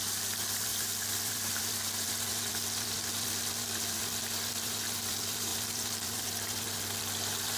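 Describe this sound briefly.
Besan-battered rohu fish pieces sizzling in hot mustard oil in a wok. The oil hisses steadily.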